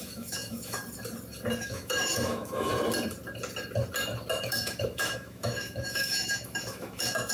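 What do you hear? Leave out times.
Wire whisk stirring cocoa powder into melted butter in a glass mixing bowl, the wires scraping and clicking against the glass.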